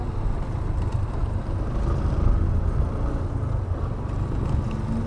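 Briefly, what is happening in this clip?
Motorcycle riding sound on a helmet camera: a Yamaha Fazer 250's single-cylinder engine under a steady rumble of wind and road noise.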